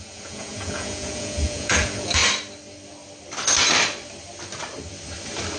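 Hand tools and metal parts knocking and clattering on a workbench: two single sharp knocks about two seconds in, then a short clatter near four seconds.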